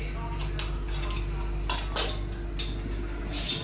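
Several light taps and clinks of a spoon and spice containers being handled while spices are added, the sharpest one near the end, over a steady low hum.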